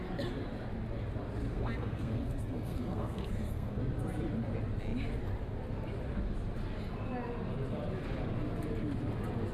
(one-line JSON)
{"title": "Oxford Brookes University - Headington Campus, Gipsy Lane, Oxford - forum ambience", "date": "2014-03-11 16:40:00", "description": "walking in the forum cafe at Oxford Bookes University campus.\n(Sony PCM D50, OKM2)", "latitude": "51.75", "longitude": "-1.23", "altitude": "102", "timezone": "Europe/London"}